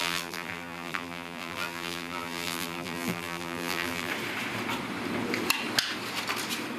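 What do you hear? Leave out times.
Clicks and knocks of bonsai work: a terracotta pot handled and knocked on a stone slab, and scissors snipping juniper shoots.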